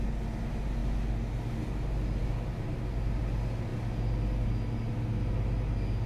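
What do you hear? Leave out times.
Marine diesel engines droning steadily at a deep, even pitch.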